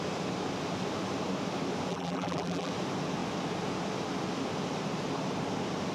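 Steady, even hiss of background noise picked up by the phone's microphone, with no distinct events.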